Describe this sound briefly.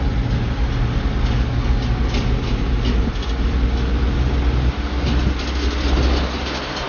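An old vehicle's engine and road noise while driving, heard from inside the cab as a steady low drone.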